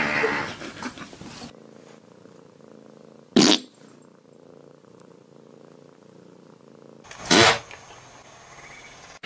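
Domestic cat meowing, a drawn-out wavering call that fades out about one and a half seconds in. It is followed by two short, sharp, loud noises about four seconds apart.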